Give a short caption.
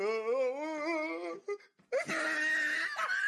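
A person laughing hard: a wavering, high-pitched squeal of laughter.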